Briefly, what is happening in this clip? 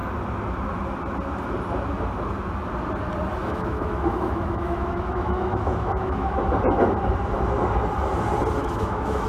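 Yamanote Line electric commuter train running along the track, heard from on board.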